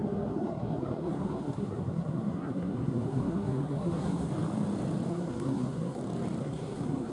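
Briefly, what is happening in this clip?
Several racing go-karts' 5 hp Briggs & Stratton Raptor flathead engines running hard in a race, a loud continuous drone whose engine notes rise and fall in pitch as the karts circle and pass.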